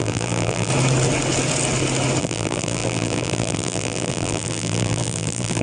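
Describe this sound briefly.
Chicken pieces cooking in a stainless steel pot with cut potatoes and carrots being added and stirred: sizzling and bubbling, scattered clinks and knocks of a utensil against the pot, and a steady low hum.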